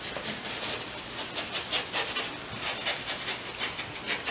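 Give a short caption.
Wide flat paintbrush stroking acrylic paint back and forth across a textured canvas board: faint, quick, repeated scratchy brush strokes.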